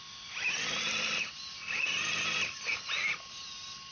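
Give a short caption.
Electric motor of an RC scale crawler truck whining in repeated throttle bursts, its pitch rising and falling as the driver blips the throttle and the tyres spin in deep mud. About eight bursts.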